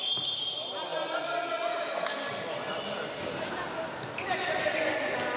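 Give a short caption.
Youth handball game in a sports hall: a handball bouncing on the wooden floor among near-continuous shouting voices of players and coaches, echoing in the large room.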